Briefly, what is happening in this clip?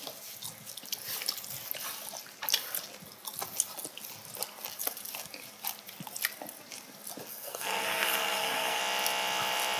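Eating sounds from a meal of braised pigs' feet (jokbal) and noodles: quiet chewing and short clicks of chopsticks against dishes.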